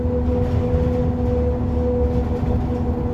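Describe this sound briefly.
A 2001 New Flyer D30LF transit bus's Cummins ISC diesel engine and Allison B300R automatic transmission, heard from inside the bus.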